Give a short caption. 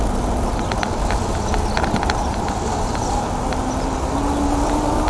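Wind and road rumble on a bicycle-mounted camera riding through city traffic.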